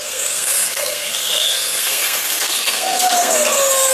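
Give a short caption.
Electric RC cars running on the track: high-pitched motor whine rising and falling as they pass, with a few sharp clicks.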